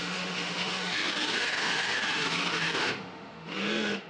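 Grand Prix class racing hydroplane's engine running at full throttle at a steady pitch, with a hiss that grows louder about a second in. It cuts off abruptly about three seconds in, and a brief fainter sound follows near the end.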